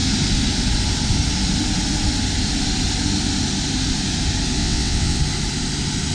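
Tornado ASZ 3000 INOX automatic carpet scrubbing-and-washing machine running: a steady drone of its motors and rotating brushes, with a hiss of water over the wet carpet.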